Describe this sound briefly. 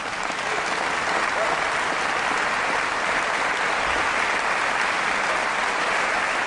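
Concert audience applauding, breaking out suddenly from silence at the close of the piece and continuing steadily.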